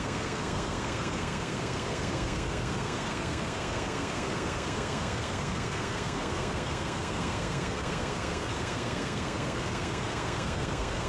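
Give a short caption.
Shallow river rushing over rocks in a small rapid.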